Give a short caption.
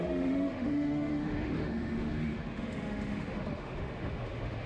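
Off-road dirt bike engine revving up and down as it is ridden hard, its pitch climbing and falling with the throttle and gear changes.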